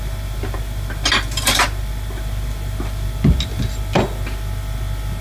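A ball-peen hammer and a thin metal rod being set down on a rubber mat on a workbench: a few short knocks, the loudest about halfway through, after a brief rustle near the start. A low steady hum runs underneath.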